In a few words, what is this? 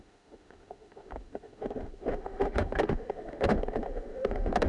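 camera rig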